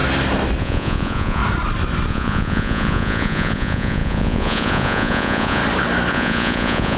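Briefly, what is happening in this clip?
Racing go-kart's two-stroke engine running hard at speed, its pitch rising as it accelerates and dropping as it slows for corners, several times over.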